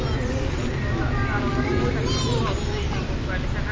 Pfaueninselchaussee, Berlin - caged and free voices
spoken words, peacock screams, wind, bird
Deutschland, European Union